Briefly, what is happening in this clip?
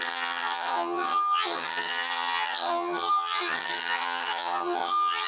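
A man chanting a short prayer phrase into a microphone together with a crowd of voices.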